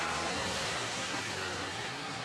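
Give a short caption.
Street traffic on a rainy day: vehicles pass one after another, each a swell of tyre hiss that rises and fades, four in all.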